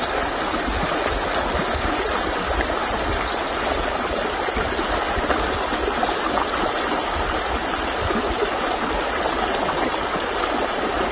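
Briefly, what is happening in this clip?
Small woodland stream running and splashing over a little step in its stony bed, a steady rush of water with no let-up.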